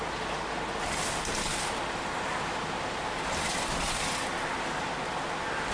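Interior of a moving city bus: steady engine and road noise with a low rumble. A hiss swells and fades about every two and a half seconds.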